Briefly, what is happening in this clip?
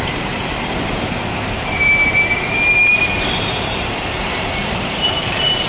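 Hong Kong double-decker tram running along its street tracks, heard from on board: a steady rumble of the wheels and running gear.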